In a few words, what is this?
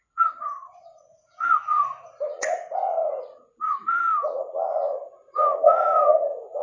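dove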